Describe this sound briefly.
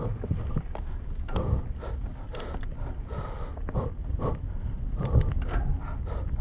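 Mountain bike riding down a dirt singletrack: the chain and frame clatter over bumps and the tyres rumble on the dirt, with wind buffeting the camera microphone.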